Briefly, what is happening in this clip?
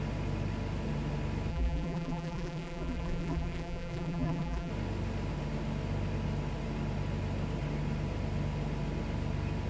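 Heavy truck diesel engine of a loaded Scania sugarcane truck running at low revs as it creeps forward: a steady low drone with a slow pulsing beat.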